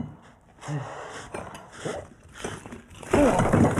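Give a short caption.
Bricks being knocked out of an old brick wall: repeated thuds and crumbling, breaking sounds.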